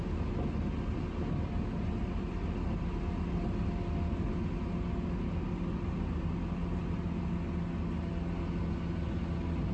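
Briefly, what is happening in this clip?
Scania K230UB city bus heard from inside the passenger cabin while driving: its rear-mounted nine-litre five-cylinder diesel running under way, over steady road and tyre noise.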